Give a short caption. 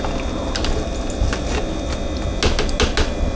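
Wet in-shell boiled peanuts clicking and clattering against each other and a slotted spoon as they are stirred in a crock pot: scattered clicks.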